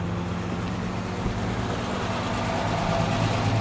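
Car engine running steadily, dipping a little and then growing louder again near the end.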